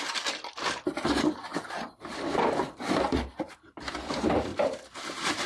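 Clear plastic packaging bag crinkling and rustling in several irregular bursts as it is pulled off a vacuum cleaner's floor head.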